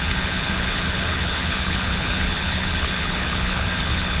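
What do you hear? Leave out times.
Kolb FireFly ultralight's two-stroke engine and propeller, running in a steady drone.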